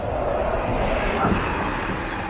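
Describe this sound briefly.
Traffic on a city street, vehicles swelling past and fading away several times, over a constant low rumble of wind on the microphone.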